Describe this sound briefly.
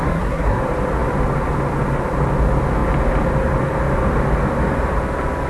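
Car driving at road speed, heard from inside the cabin: a steady low rumble of engine and tyre noise with a faint steady whine.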